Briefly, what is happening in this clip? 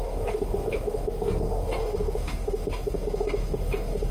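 Recording noise from a camera that keeps hunting for focus.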